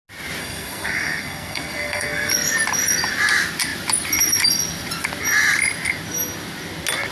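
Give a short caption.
Scattered light clicks and taps, with birds chirping and cawing in the background.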